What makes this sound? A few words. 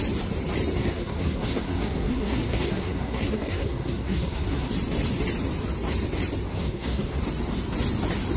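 train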